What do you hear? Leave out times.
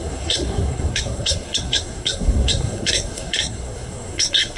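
Birds calling: short, sharp chirps repeated in quick series, at times in fast dense runs, over a steady low rumble.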